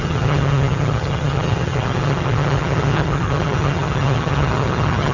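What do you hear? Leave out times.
Diesel engines of a Cat 312C hydraulic excavator and a dump truck running steadily while the excavator loads soil into the truck, with a steady hiss over the engine hum.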